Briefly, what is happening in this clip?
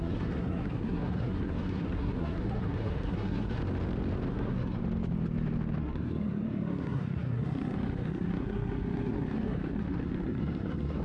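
Rental go-kart's small engine running flat out beneath the driver, its pitch rising and falling again and again as the kart accelerates down the straights and eases off into the corners.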